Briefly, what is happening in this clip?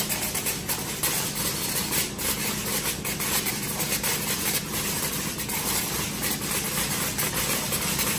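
Date sorting line running: a steady machine hum and hiss, with many light clicks and taps of dates dropping off stainless-steel chutes into plastic crates.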